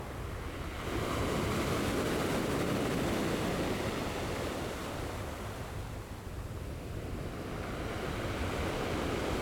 新城村, Xincheng Township - the waves
Sound of the waves, The weather is very hot
Zoom H6 MS+Rode NT4